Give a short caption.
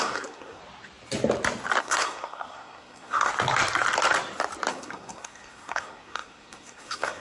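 Crinkling and tearing as a plastic Mini Brands capsule ball is peeled open by hand, its seal and wrapping rustling in irregular bursts with short pauses between them.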